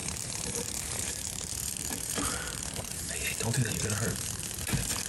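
Mostly quiet room tone, with faint murmured voices about three seconds in and a single sharp click near the end.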